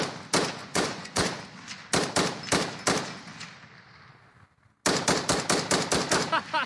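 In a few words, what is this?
machine gun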